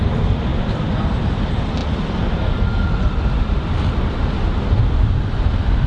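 Steady low rumble of an approaching freight train hauled by two VL-class diesel locomotives, still some way off down the line.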